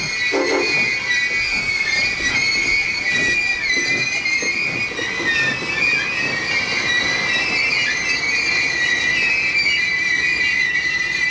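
Railroad passenger cars' wheels and brakes squealing: a loud, high, steady screech of several wavering tones as the train rolls into the station. A low steady hum joins near the end.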